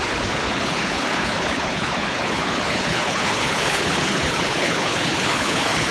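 Steady rushing wind noise on an exposed high bridge, even and unbroken.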